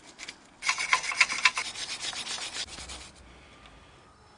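Small wooden-handled wire brush scrubbing a car battery cable's terminal clamp clean, with quick back-and-forth strokes. The strokes come fast and strong from about a second in and die away after about three seconds.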